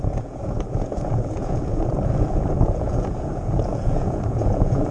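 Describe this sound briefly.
A mountain bike riding over a rough dirt trail, heard close to the handlebars: a steady rumble of the knobby tyres on dirt and stones.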